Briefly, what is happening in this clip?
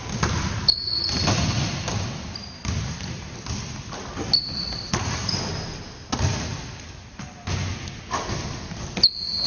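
A basketball bouncing again and again on a hardwood gym floor, with short high sneaker squeaks now and then as the players cut and stop. Everything echoes in the large hall.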